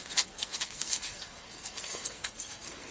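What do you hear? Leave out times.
Light handling noises: scattered small clicks, taps and rustles as small metal tooling is handled and set down at the mill/drill.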